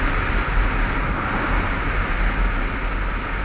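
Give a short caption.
Steady wind rush and road noise over the Honda CBF500 motorcycle's engine cruising at speed, picked up by a helmet-mounted camera.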